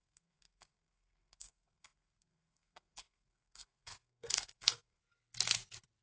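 Floam slime, clear slime packed with foam beads, crackling and clicking as fingers press and squeeze it, in scattered small pops with louder crunchy bursts about four and a half and five and a half seconds in.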